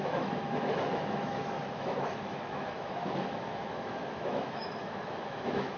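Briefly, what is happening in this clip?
Electric passenger train running at speed, heard from inside the car: a steady rumble of wheels on rail.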